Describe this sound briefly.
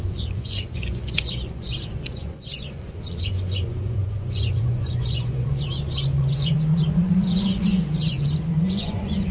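Small birds chirping over a low hum, with a few sharp clicks scattered through.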